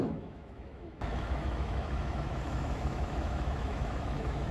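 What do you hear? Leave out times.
A semi-truck's diesel engine running low and steady while it tows a house on a trailer.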